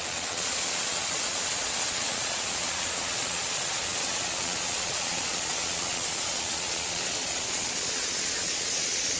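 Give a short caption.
Small waterfalls pouring into a shallow rock pool: a steady, unbroken rush of falling water.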